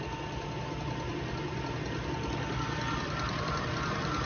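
Hand-pumped whipped cream maker being worked: a fast, steady mechanical whirring with rapid ratchet-like clicking from its gear mechanism, growing gradually louder.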